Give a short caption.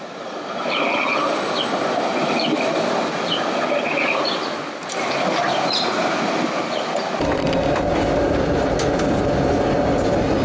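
Modern low-floor tram rolling along its track, a low rumble with a few short high squeaks.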